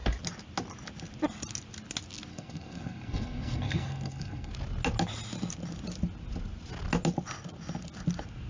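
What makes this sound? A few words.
torque wrench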